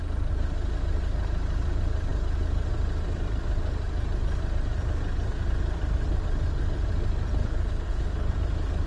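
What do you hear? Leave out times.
Steady low rumble of a car driving along a rough, patched country road: tyre and engine noise heard from an on-board action camera.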